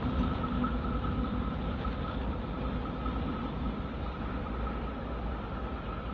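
DB class V 200 diesel-hydraulic locomotive running away along the track, its engine noise with a steady high whine slowly fading as it recedes.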